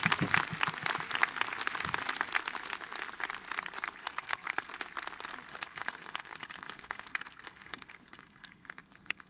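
Audience applauding, the clapping thinning out and fading away over several seconds.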